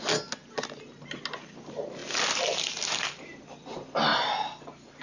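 Camera microphone rubbing against a jacket, with a few knocks near the start and two longer bursts of rustling and scraping about two and four seconds in.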